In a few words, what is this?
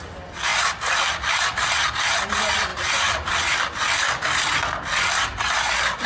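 file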